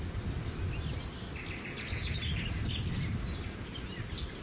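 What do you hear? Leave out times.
Birds chirping and calling in many short, high notes throughout, with a low rumble that comes and goes.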